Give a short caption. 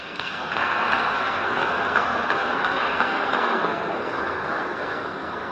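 Congregation applauding in a church.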